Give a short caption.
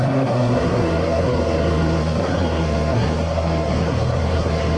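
Triumph Tiger Sport 660's 660 cc inline three-cylinder engine starting and settling into a steady idle.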